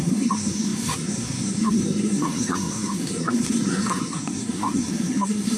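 Short, single-note bird calls repeated about every half second, some with a small rising or falling hook, over a steady low rumble. One sharp click sounds just before the end.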